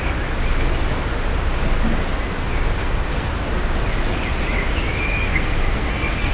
Maribor, Mariborski Otok - upper floor, terrace, raindrops, umbrella